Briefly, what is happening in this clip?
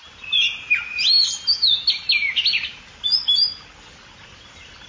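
A small songbird singing.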